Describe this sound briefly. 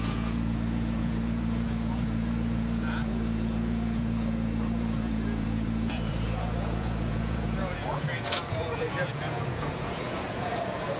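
A vehicle engine idling steadily with an even low hum.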